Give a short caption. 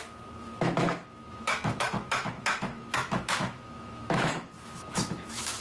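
Hammer blows on a tool wedged into the casing of a small electric water heater, forcing the case open.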